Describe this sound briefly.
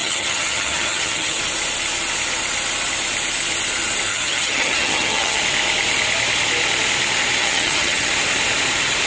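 Band sawmill blade cutting lengthwise through an old, dense teak log, a steady loud running saw noise with the drive motor under it; the tone shifts abruptly a few times.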